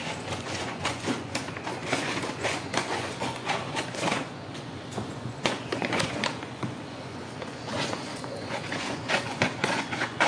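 Scissors snipping through a large sheet of pattern paper in a run of irregular cuts, with the paper crinkling and rustling as it is handled.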